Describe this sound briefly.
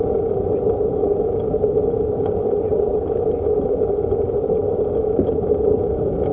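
Track bicycle riding on a wooden velodrome track, heard from a camera mounted on the bike.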